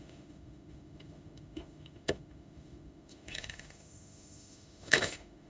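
Spinning rod and reel being cast: a sharp click from the reel, then a short hiss as line runs out through the rod guides about three seconds in, and a louder, sharper noise about four and a half seconds in, the loudest sound.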